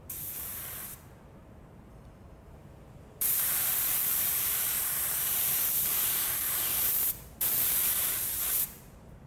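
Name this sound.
spray gun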